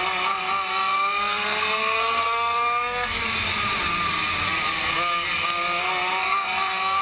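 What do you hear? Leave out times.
Yamaha KT100 two-stroke kart engine heard onboard under racing load, its pitch climbing in long sweeps as it accelerates and dropping off sharply several times as the driver lifts for the corners.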